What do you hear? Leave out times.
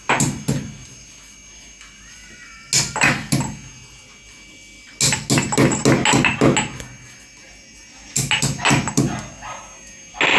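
Almonds being pounded with a stone pestle in a granite mortar, cracked coarsely into pieces. The knocks come in bursts of several strokes with short pauses between them.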